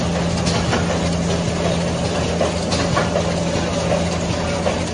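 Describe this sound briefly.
Wet wipe packing machine running: a steady mechanical hum with irregular light clicks from its moving parts.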